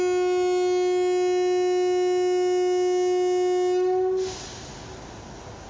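WAP-4 electric locomotive's horn giving one long single-note departure blast of about five seconds, rising slightly in pitch just before it cuts off. A steady hiss remains afterwards.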